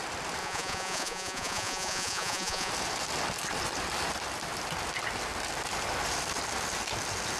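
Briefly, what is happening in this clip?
Pork skewers sizzling and crackling on a tabletop grill as the fat drips onto the fire and flares up.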